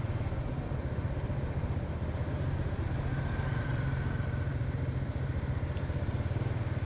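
Motorbike engine running steadily while riding along a road, a rapid low pulsing close to the microphone, with road and wind noise over it.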